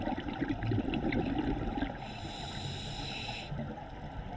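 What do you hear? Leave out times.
Scuba diver breathing underwater through a regulator: about four inhalations, each a short hiss, alternating with longer bursts of bubbling from the exhaled air.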